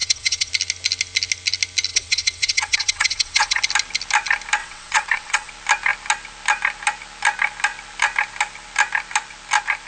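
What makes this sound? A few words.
clock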